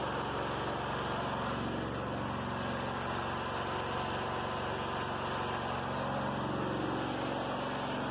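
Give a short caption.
Craftsman YT4000 riding mower's twin-cylinder Briggs & Stratton engine running steadily just after starting. The owner hears a miss in it and traces it to a weak spark on one cylinder.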